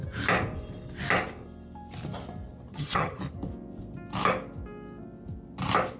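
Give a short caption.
Kitchen knife chopping vegetables on a cutting board.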